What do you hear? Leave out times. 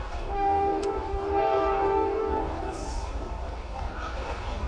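Locomotive air horn sounding two long blasts, each a chord of several steady tones.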